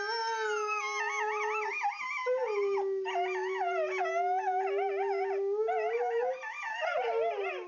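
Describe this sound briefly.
Dogs playing and vocalising almost without a break: wavering howls, yips and barks overlapping.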